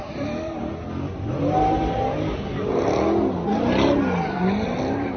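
Car engine revving hard during a burnout, its pitch rising and falling several times, over the noise of spinning tyres.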